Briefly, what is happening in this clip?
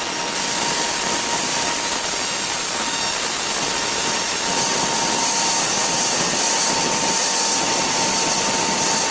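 Kingtech K80E model jet turbine running steadily: a loud jet hiss with a high, steady whine.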